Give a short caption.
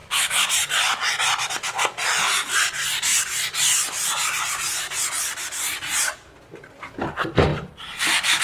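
Hand-sanding dried smoothing filler on a wall with a P150-grit foam sanding pad: quick back-and-forth scratching strokes.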